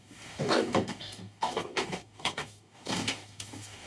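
Drawers of a dresser being opened and their contents rummaged through: a series of soft knocks and clatters, the loudest about a second in.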